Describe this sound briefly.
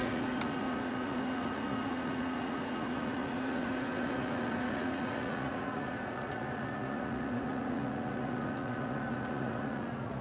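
Corsair H80i liquid cooler's fans and pump running inside a PC case, a steady whirring hum of several tones.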